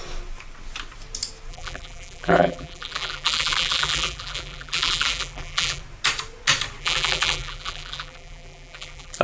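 Computer keyboard typing: runs of quick key clicks through the middle, thinning out toward the end.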